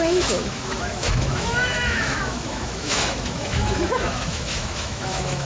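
A voice calling out in drawn-out, wavering cries, with a few sharp thuds about one and a half to two seconds apart as a coconut is worked on a husking stake.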